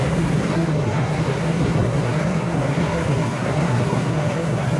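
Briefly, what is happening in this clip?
Cat 323F tracked excavator's diesel engine running steadily as the boom and bucket work, with a couple of faint knocks of stone.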